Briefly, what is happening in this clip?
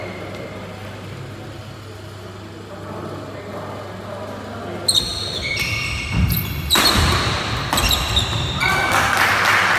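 Badminton doubles rally on a wooden indoor court: sharp shuttlecock hits off the rackets and short squeaks of shoes on the floor, in a reverberant hall.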